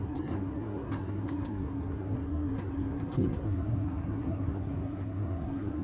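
A steady low hum with a few faint ticks early on and a brief soft knock about three and a half seconds in.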